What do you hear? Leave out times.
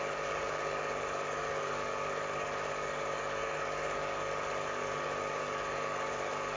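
8mm cine film projector running steadily: a constant mechanical hum with fixed tones and a faint, evenly repeating low pulse.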